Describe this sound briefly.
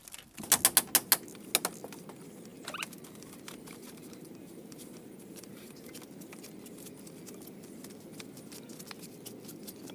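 Irregular light taps, clicks and scraping of woven bamboo panels and poles being handled and fitted.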